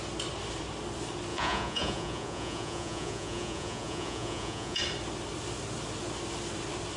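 A utensil clinking against a metal pan three times, twice close together about one and a half seconds in and once more past the halfway point, as pork floss is stirred dry in the pan. A faint steady hum runs underneath.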